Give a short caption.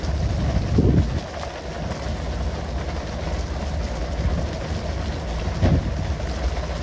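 Steady hiss of water spray and sea wash over a deep engine rumble on a pole-and-line tuna boat, broken by a few short thumps, likely skipjack tuna landing on the deck.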